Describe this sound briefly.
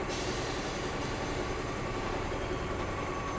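London Underground trains. First a Jubilee line train moves behind platform screen doors, its traction motors giving a whine that slowly rises in pitch.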